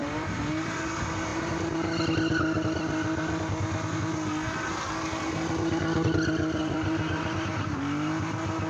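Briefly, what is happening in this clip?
Car engine held at high revs as it spins its rear tyres in doughnuts, with tyre squeal.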